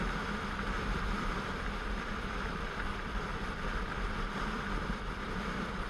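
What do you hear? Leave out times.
Sport motorcycle engine running at a steady cruise, with wind rushing over the bike-mounted microphone.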